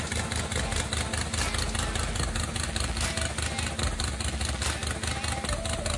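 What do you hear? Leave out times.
Pontiac GTO race car's engine running at a steady, choppy idle, a deep rumble with rapid pulsing.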